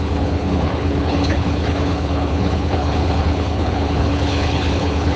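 Diesel locomotive running under way, heard from inside its cab: a steady low engine drone with a constant hum over it.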